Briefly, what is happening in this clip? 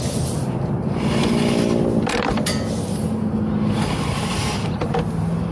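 A steady low engine hum runs throughout, with a sharp click now and then while the sewer camera's push cable is drawn back.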